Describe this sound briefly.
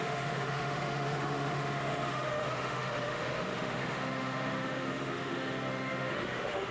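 A road roller's engine running steadily as it compacts fresh asphalt.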